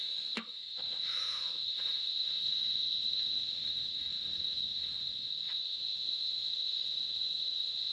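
Night insects chirring: one steady, unbroken high-pitched drone, with a single sharp click about half a second in.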